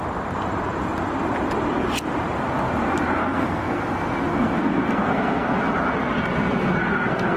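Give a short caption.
Airplane flying overhead.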